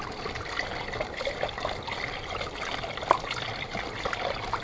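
Water trickling and dripping from a spring in the rocks as a 5-litre container is filled, with one sharper knock about three seconds in.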